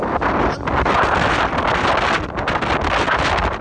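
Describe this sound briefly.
Loud, continuous rumbling and rustling noise on a handheld phone's microphone as the phone is jostled about.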